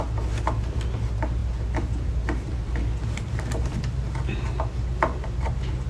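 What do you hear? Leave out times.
Hand screwdriver turning a screw to fasten a plastic leg onto a flat-screen TV.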